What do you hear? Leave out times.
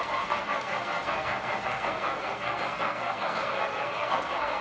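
Several model trains running at once on metal track: a steady whirring clatter of small wheels and motors rolling over rail joints.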